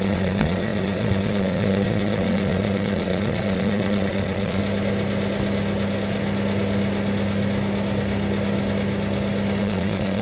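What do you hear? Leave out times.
A steady, even mechanical hum with a strong low tone.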